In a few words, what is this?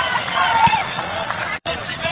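children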